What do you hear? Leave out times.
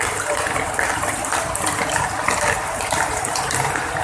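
Steady rain: a dense patter of falling drops with a sound of running water underneath, even throughout.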